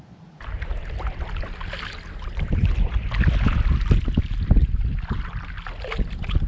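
Kayak being paddled: the double-bladed paddle dipping and splashing in the water in irregular strokes, starting suddenly about half a second in.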